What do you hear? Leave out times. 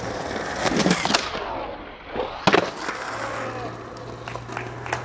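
Skateboard wheels rolling on asphalt, broken by several sharp clacks of the board's tail popping and landing.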